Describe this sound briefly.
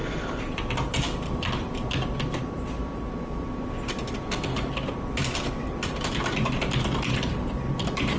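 Typing on a computer keyboard: irregular runs of keystrokes broken by short pauses.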